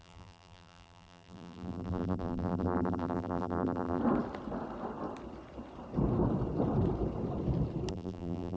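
Thunder rumbling in two long rolls, the first building about one and a half seconds in and the second breaking out strongly around five and a half seconds in, with a few faint ticks of rain.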